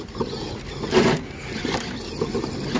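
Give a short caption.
Radio-controlled rock-crawler trucks whirring as their small electric motors and gears drive them over rocks.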